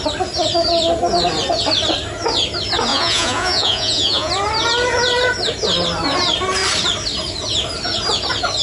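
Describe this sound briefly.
A flock of free-ranging chickens clucking and calling, with lower hen and rooster calls coming and going. A dense, unbroken chorus of high, quickly falling chirps runs over them.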